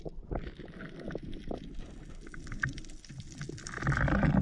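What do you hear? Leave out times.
Underwater sound picked up by a camera in its housing.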